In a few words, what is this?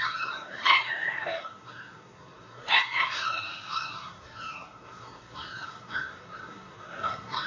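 puppies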